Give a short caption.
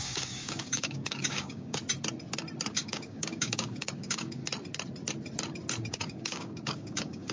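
Hand hammer tapping the rim of a thin sheet-metal disc down over a round steel form, folding its edge to shape a silencer end cap.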